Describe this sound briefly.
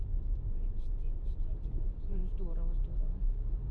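Steady low rumble of road and engine noise heard inside the cabin of a moving car.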